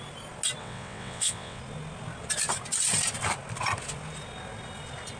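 Curd poured from a steel bowl over dahi bhallas in a glass bowl: a few sharp clicks and taps of the steel bowl and utensils, with a brief cluster of clicks and a short wet scrape about three seconds in.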